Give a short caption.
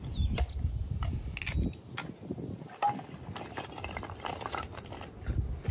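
Hatchet chopping and splitting firewood on a stump: sharp wooden knocks at irregular intervals, several in quick runs, with wind rumbling on the microphone.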